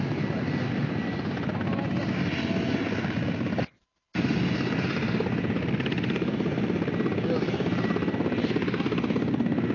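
Steady, loud helicopter rotor and engine noise from nearby recovery helicopters on the landing zone. The sound cuts out completely for about half a second a little over three and a half seconds in, then resumes.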